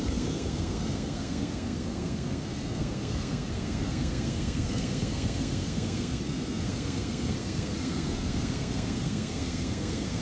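Steady wind rumbling on the microphone, over the continuous wash of heavy surf breaking on the beach.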